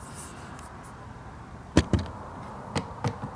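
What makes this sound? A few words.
battery case handling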